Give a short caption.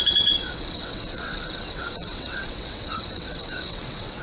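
Night ambience of crickets trilling steadily.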